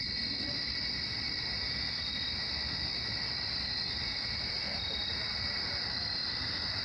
Soundscapes > Nature
Backyard cicadas
Cicadas, nighttime critters, and other evening noises from my backyard in Ann Arbor, MI. Recorded on my iPhone 15 Pro and edited in Logic Pro X.
field-recording, cicadas, summer, insects